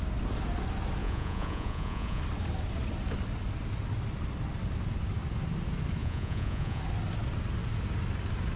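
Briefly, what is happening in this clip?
Steady motorcycle ride noise in traffic: engine and road noise with a heavy low rumble.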